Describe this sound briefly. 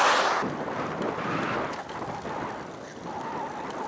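Wind rushing over the microphone of a moving bicycle.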